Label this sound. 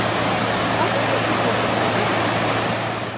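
surf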